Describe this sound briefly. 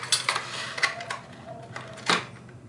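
A CPU stock cooler in its clear plastic clamshell tray being handled and set down.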